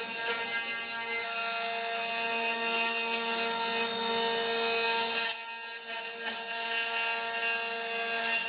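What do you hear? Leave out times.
CNC router spindle whining steadily as its small bit carves a wooden workpiece, with the hiss of cutting wood.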